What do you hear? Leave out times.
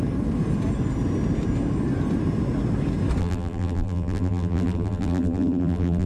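Cabin noise of a Boeing 737-800 landing, heard from a seat over the wing: a loud, steady rumble of its CFM56 engines and rushing air.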